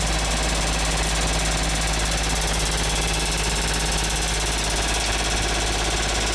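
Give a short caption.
Vibrating sand screen at a rotary sand dryer plant running with a steady low drone while dried sand pours onto its deck.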